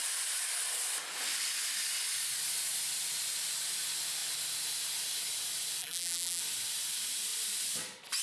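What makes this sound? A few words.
plasma cutter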